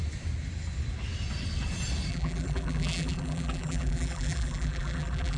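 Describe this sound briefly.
Freight train of hopper and gondola cars rolling past on a curve: a steady low rumble of steel wheels on rail with thin, wavering high squeals from the wheels.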